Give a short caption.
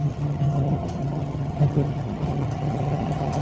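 Inside a Class 720 Aventra electric multiple unit running along the track: a steady rumble of wheels on rail with occasional knocks over joints.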